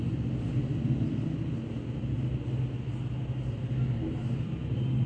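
Steady low background rumble, with faint short scratches of a marker writing on a whiteboard.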